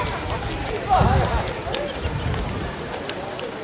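Indistinct talking voices, loudest in a short stretch of speech about a second in.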